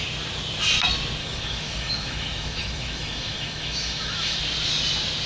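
A large flock of blackbirds calling together, a dense, steady wash of high chattering chirps heard through a window. A single sharp click with a short ring about half a second in.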